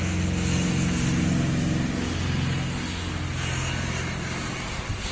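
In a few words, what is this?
engine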